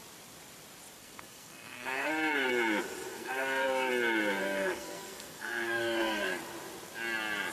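Red deer stag roaring in the rut: a series of four deep roars beginning about two seconds in, each falling in pitch, the last one short.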